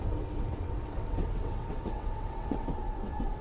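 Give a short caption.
Passenger train running, heard from inside the carriage: a steady low rumble with a held high tone over it and scattered light clacks.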